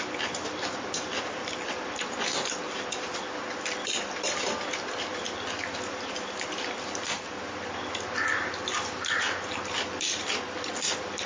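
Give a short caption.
Close-up eating sounds of two people eating instant noodles: wet chewing and mouth sounds, with frequent sharp clicks and light scrapes of a fork and spoon against steel plates.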